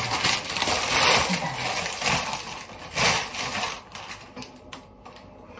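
Scattered light clicks and rustles as vegetables are handled at a kitchen sink, dying away about four seconds in.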